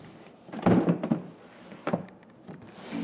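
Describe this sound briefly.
A large cardboard vacuum-cleaner box being handled and turned over by hand.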